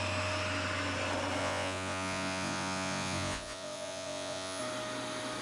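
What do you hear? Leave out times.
Dyson DC24 upright vacuum cleaner running with its brush bar engaged for carpet: a steady motor whine.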